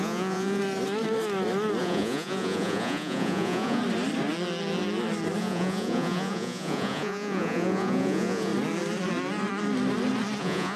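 Several motocross bikes racing, their engines revving up and down over one another as they accelerate and shift.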